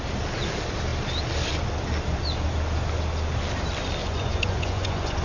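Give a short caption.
A few short, high bird chirps over a steady low rumble.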